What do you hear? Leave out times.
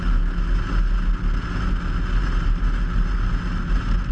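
Cruiser motorcycle's engine running steadily at road speed, heard from the saddle under a heavy low rumble of wind on the microphone.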